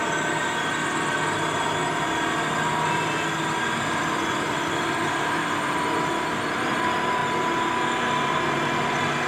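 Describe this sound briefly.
Steady running noise of a moving vehicle crossing a bridge: a continuous rumble with several long tones that drift slowly in pitch.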